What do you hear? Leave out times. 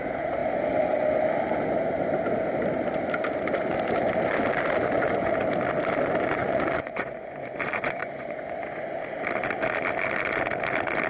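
A bicycle riding on city streets, heard from a bike-mounted camera: a steady rush of road and wind noise with frequent rattling clicks and knocks as the bike goes over the pavement.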